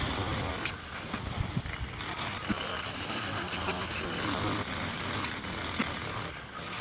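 Outdoor background noise with a few faint, short knocks and clicks spread through it, about one every couple of seconds.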